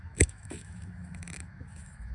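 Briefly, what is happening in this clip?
Hand crimping tool working an Anderson plug contact onto stranded copper wire.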